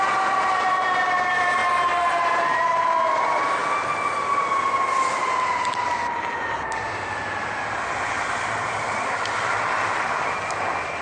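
Fire engine and rescue truck sirens wailing, the pitch sliding slowly down, rising again about three and a half seconds in and sliding down once more. The sirens fade as the trucks drive off, leaving steady street traffic noise.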